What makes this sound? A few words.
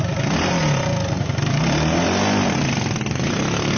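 boat engine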